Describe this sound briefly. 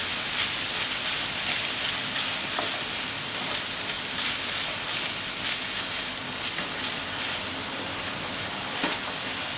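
Diced onion and ground pork sizzling in a frying pan with a steady hiss while being stirred with a plastic spatula.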